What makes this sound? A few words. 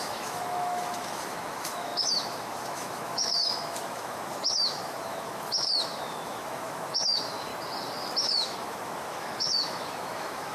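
bird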